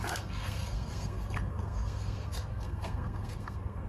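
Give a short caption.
Hands handling a cardboard board book and its slide-in cardboard torch: soft rustles and light taps over a low steady hum.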